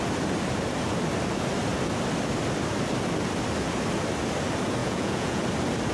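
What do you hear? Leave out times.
A tall waterfall with a 27-metre drop, a heavy flow of water pouring over the lip and falling onto rock, making a steady, unbroken loud rush.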